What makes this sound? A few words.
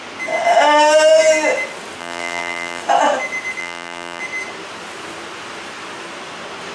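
moaning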